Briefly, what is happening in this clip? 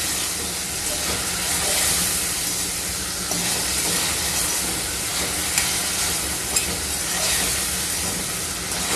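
Sliced onions, sweet peppers and tomatoes sizzling steadily as they sauté in oil in a pot. A fork clinks against the pot now and then as it stirs them.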